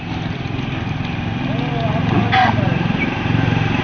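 A steady low motor hum, with domestic geese calling: one short, harsh call about two and a half seconds in, and fainter calls around it.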